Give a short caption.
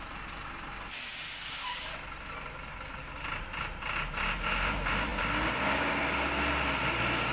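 Diesel engine of a loaded Thaco Forland dump truck running as the truck moves off along a dirt road.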